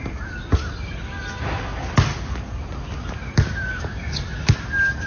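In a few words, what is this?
basketball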